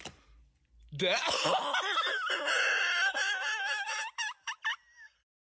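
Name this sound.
laughter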